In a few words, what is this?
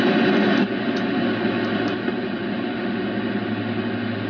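shortwave radio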